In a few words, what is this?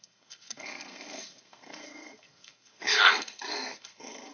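puppy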